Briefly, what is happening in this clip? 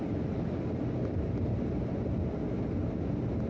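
Steady road and engine noise inside a car cabin cruising at highway speed: an even, low rumble that holds constant throughout.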